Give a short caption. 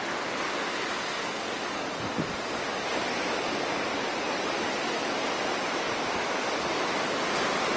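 Ocean surf breaking on a beach: a steady rush of waves, with a few brief low bumps of wind on the microphone.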